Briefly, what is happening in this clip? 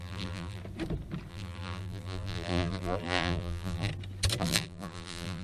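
A freshly caught horse mackerel flapping and knocking against a small boat's floorboards and a plastic cooler box, with tackle rattling: a run of irregular taps and thumps over a steady low hum.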